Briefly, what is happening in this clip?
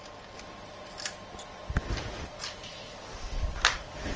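Small parts and wiring being handled by hand on a workbench and a metal rail frame.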